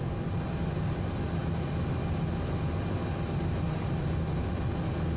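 Steady low engine rumble with a faint steady whine above it, unchanging throughout.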